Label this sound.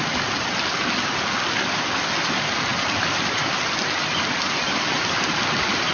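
rain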